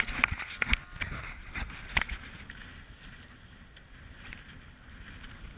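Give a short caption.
Wind and water rushing past a racing catamaran sailing under way.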